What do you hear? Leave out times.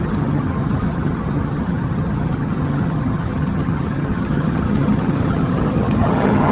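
Steady low background rumble with a constant hum, like road traffic.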